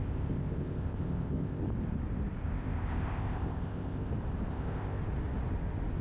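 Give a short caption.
Steady low rumble of wind on the microphone mixed with street traffic noise.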